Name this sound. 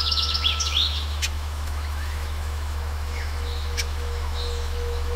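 singing bowl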